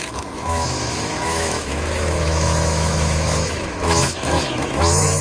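Gas string trimmer engine running, revving up and down as the line cuts grass, with several brief louder surges.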